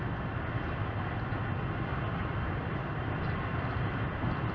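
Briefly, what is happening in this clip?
ÖBB class 4124 Bombardier Talent electric multiple unit running at speed, heard from the driver's cab: a steady rumble of wheels on rail with a low traction hum.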